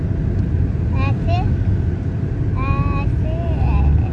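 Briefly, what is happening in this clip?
Steady low rumble of a moving car heard from inside its cabin, under high-pitched children's voices.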